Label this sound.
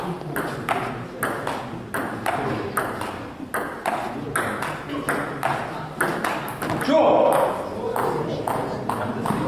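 table tennis rally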